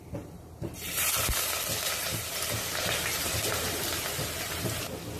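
Chopped onions hitting hot groundnut oil in a clay pot and sizzling, starting suddenly about half a second in and staying steady, easing a little near the end.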